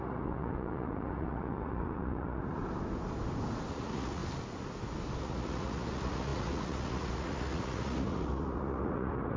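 Ocean surf breaking and washing over a rock ledge close below, a steady loud roar of whitewater, with wind rumbling on the microphone.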